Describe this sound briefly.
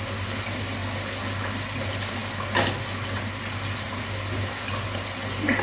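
Sugar syrup boiling in a wok on a gas burner: a faint, steady bubbling and fizzing, with a few faint clicks.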